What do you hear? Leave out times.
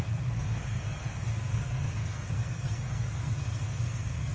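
Freight train with a diesel locomotive running past, a low steady rumble.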